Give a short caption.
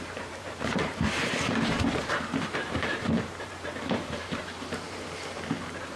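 A border collie being hand-fed treats, making scattered small clicks, smacks and knocks with its mouth and feet.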